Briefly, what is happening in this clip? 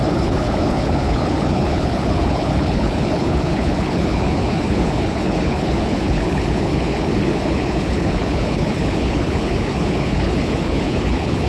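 River water running over rocky cascades in a steady rush.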